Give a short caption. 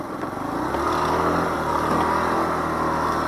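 Daelim Witty 100 scooter engine running as the scooter rides along.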